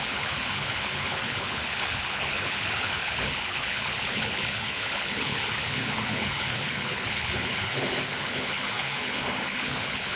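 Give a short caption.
N gauge model locomotive running its train of coaches around the track: a steady whirring hiss from the small motor and wheels, with a few faint clicks.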